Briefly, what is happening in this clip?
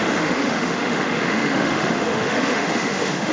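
Florida East Coast Railway intermodal freight cars rolling steadily past close by, a continuous loud rumble with the clickety-clack of wheels over rail joints and a faint steady high tone from the wheels.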